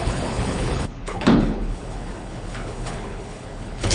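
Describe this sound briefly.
An office door being opened and shut over a steady background rush.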